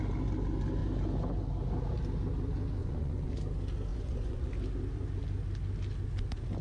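Pontiac Grand Prix GXP's 5.3 L LS4 V8 idling with a steady low rumble.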